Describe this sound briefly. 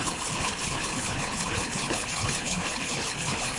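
Hand-cranked ice auger drilling through river ice under snow, its blades grinding steadily with each turn of the brace.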